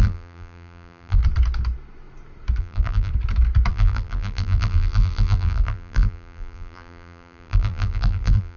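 Computer keyboard typing: quick runs of key clicks in several bursts, with short pauses between them.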